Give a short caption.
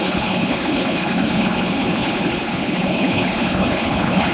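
Turbofan engines of an Embraer ERJ-145 regional jet (Rolls-Royce AE 3007) running with a steady high whine over a continuous jet rush.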